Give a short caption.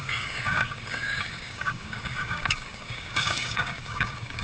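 Wind rumbling on the microphone.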